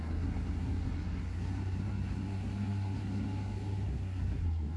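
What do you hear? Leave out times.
ATV engine running steadily.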